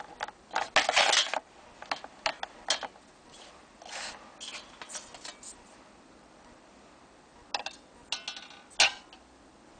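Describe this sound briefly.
Large old metal clock hands being handled on hard placemats and a plastic kitchen scale.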